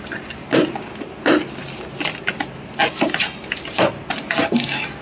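Takeaway meal box being unsealed by hand, its tape pulled off: several sharp clicks and taps, with quieter rustling between.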